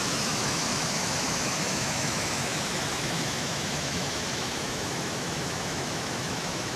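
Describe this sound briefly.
Steady rushing of river water pouring over low rock ledges and a small cascade.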